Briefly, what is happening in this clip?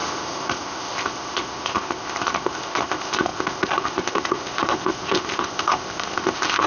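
A spoon clinking against a mug while stirring hot chocolate: a few scattered taps.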